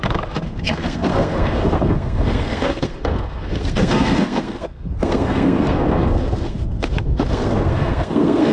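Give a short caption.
Snowboard riding on snow: the board's edges scraping and hissing over the snow, with wind buffeting the microphone and several sharp knocks along the way.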